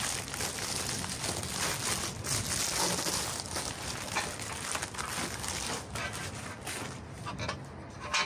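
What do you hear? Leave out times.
Unpacking noise.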